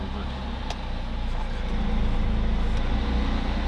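A car engine running at low revs while the car reverses, heard from inside the cabin, growing a little louder about halfway through.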